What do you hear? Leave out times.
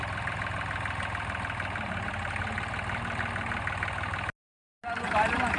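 Small diesel tractor engine running steadily while it pulls a cultivator through cut grass.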